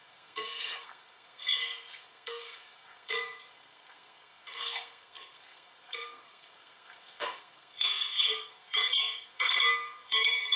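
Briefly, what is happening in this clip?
Electric stand mixer with a balloon whisk beating mascarpone and butter together in a ceramic bowl.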